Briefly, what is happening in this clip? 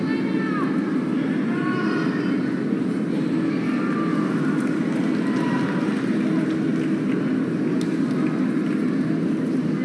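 Steady murmur of a large audience in a hall, many voices blended together with a few scattered ones standing out faintly.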